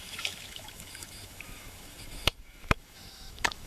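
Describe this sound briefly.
Water splashing and sloshing against a kayak as a bream held in the water is released.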